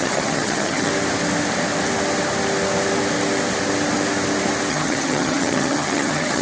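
Waterfall cascading over rocks into a pool, a steady unbroken rush of water.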